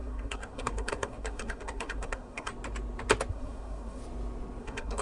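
Typing on a computer keyboard: a run of irregular key clicks, over a steady low hum.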